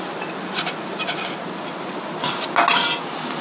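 A few faint light taps of a kitchen knife on a plastic cutting board, then one sharp clack a little over two and a half seconds in as the knife is set down on the board.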